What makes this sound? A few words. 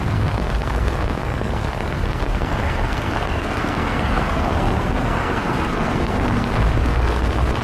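rain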